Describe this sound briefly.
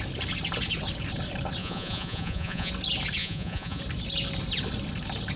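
A flock of house sparrows chirping.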